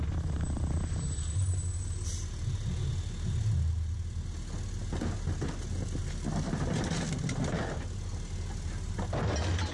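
Rear-loader garbage truck's engine running with a steady low rumble, then recyclables clattering into the steel hopper: cans, bottles and cardboard tipped from a bin. The clatter comes in scattered knocks from about five seconds in and is densest over the last few seconds.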